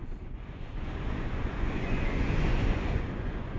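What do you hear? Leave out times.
Wind rushing over the microphone of a camera on a tandem paraglider in flight: a loud, steady buffeting that swells and eases, heaviest in the low end.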